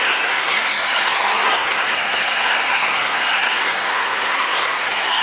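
Large audience applauding steadily, a dense, even clatter of many hands clapping.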